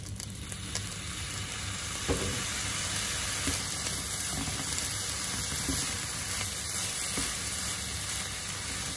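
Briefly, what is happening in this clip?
Rice stir-frying in a nonstick pan: a steady sizzle with the scrape and light knocks of a plastic spatula tossing the rice.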